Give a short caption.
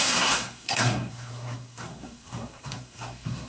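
A spatula scraping and stirring sliced onion and garlic around a stainless steel electric skillet. The strokes are repeated and irregular, as the onions are sautéed without oil.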